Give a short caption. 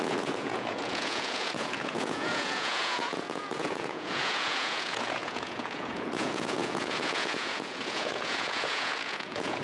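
Aerial fireworks display: a continuous barrage of bangs and crackling from shells bursting overhead.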